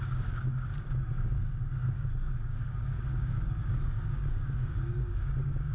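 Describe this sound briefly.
Porsche 911 flat-six engines running hard while drifting on snow.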